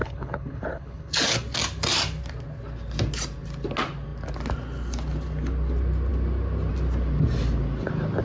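Masking tape pulled off its roll in a few short rips about one and a half seconds in, then torn and smoothed onto glass, with scattered clicks of handling. A low rumble builds in the second half.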